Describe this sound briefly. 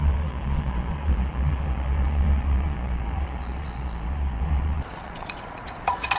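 A steady outdoor rushing noise with a deep rumble, with small birds chirping high above it several times.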